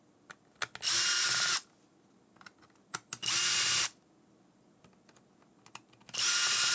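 DeWalt cordless electric screwdriver with a long Phillips bit backing out the small case screws of a GPS unit: three short bursts of steady motor whine, each under a second, with small clicks between.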